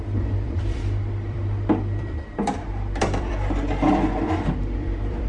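Metal wire racks and trays of an air fryer oven being handled, with several sharp clinks and knocks about two to three seconds in, over a low steady hum.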